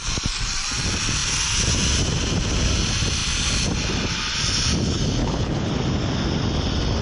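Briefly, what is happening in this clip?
Wind rushing over the microphone during a zipline ride, with a faint whine from the trolley wheels running along the steel cable.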